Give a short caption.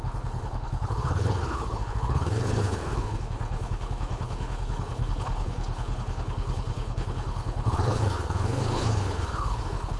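Honda sport bike engine idling.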